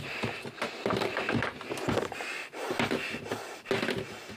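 Spent brass bullet casing clicking and clattering on a hard tabletop: a series of irregular sharp taps as it is flipped, set down and picked up again.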